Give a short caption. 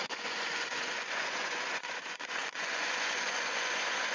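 Varla Pegasus dual-motor electric scooter at top speed on a concrete sidewalk: a steady rush of wind and tyre noise on the low-mounted action camera's microphone, with a faint steady motor whine and scattered light knocks as the small wheels cross the slab joints.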